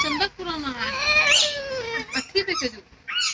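Drawn-out, wordless vocal sounds that glide up and down in pitch, broken by a short gap about half a second in and fading after about three seconds.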